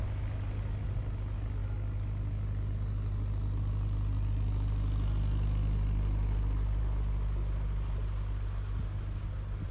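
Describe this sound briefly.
Narrowboat diesel engines running at cruising speed, a steady low chug.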